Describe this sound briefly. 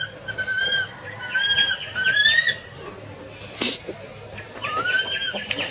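Infant long-tailed macaque crying.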